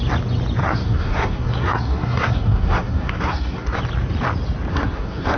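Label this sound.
footsteps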